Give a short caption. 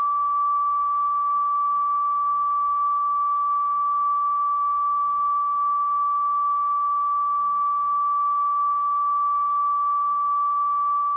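Television closedown test tone: one steady, unbroken beep at a single pitch, the line-up signal sent with colour bars while the station is off the air.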